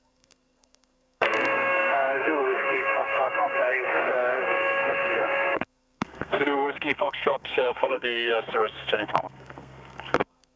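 Air traffic radio voice transmissions heard through the aircraft's radio audio: two calls back to back, thin-sounding and starting and stopping abruptly, the first with a steady whine under the voice. Before the first call there is only a faint hum.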